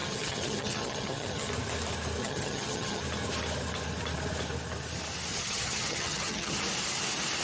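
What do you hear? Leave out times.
Concrete-pouring machinery on a building site: a steady engine hum.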